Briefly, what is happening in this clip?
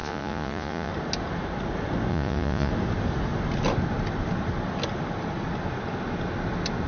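Interior noise of a Subaru Impreza Sport 1.6 (FB16 engine, Lineartronic CVT) pulling away at low speed.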